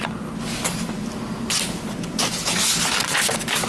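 A paper page of a picture book being turned by hand: a single tick soon after the start, then paper rustling and crinkling from about halfway through.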